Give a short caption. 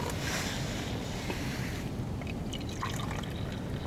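A drink poured from a vacuum flask into metal cups, a thin stream trickling and dribbling.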